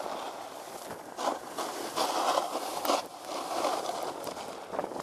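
Edges sliding and scraping over packed snow on a ski slope, a hiss that swells and fades about three times as turns are carved, with a few small ticks.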